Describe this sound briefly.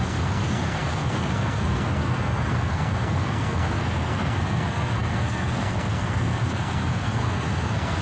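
Freight train of tank cars rolling past.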